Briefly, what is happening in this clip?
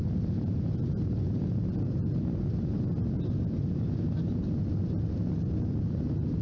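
Jet airliner cabin sound.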